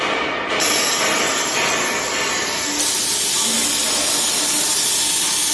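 Horizontal CNC drilling machine for cabinet panels running a drilling cycle with no dust collection: a few sharp clicks, then a loud steady hiss that starts about half a second in and changes tone partway through.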